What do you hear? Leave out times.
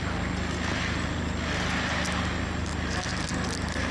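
Steady outdoor background hum, low and even.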